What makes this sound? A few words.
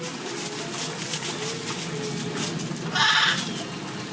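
parrot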